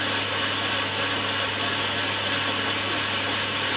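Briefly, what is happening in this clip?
Metal lathe running steadily, its motor and headstock giving a constant hum.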